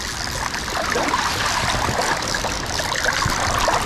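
Shallow river water flowing and trickling close by, a steady babble with a few faint small splashes in the second half.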